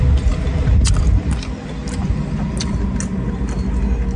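Close-up eating sounds: chewing a mouthful of rutabaga and purple cabbage, with a few sharp clicks and smacks. A low wind rumble comes through the open car windows.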